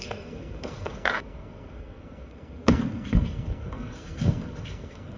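A table tennis ball clicking off rackets and the table during a rally, a handful of sharp clicks at uneven spacing, the loudest about a second and three seconds in.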